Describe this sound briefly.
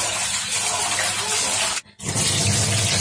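Kitchen tap running into a stainless-steel sink while rice is rinsed and drained in a rice cooker's inner pot.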